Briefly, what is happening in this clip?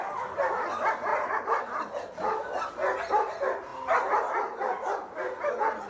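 Many dogs in kennel runs barking at once, a continuous overlapping din with no pauses.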